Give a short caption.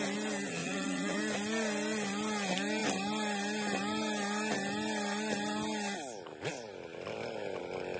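Small gasoline engine of lawn equipment running with a wavering pitch.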